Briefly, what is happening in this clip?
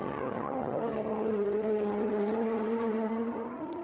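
IndyCar racing engines (turbocharged V6s) running at high revs as several cars race past, their pitch rising and falling.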